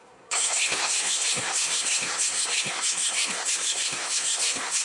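Starter motor cranking a 1.9 TDI (AVB) four-cylinder turbodiesel with a compression gauge fitted to cylinder one. It cuts in sharply about half a second in and keeps cranking, with rhythmic compression pulses about three times a second.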